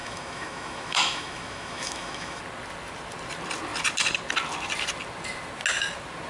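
Metal table knife clinking and scraping against a plate while cutting a fried egg: one sharp clink about half a second in, a quick cluster of clicks around four seconds, and another ringing clink near the end.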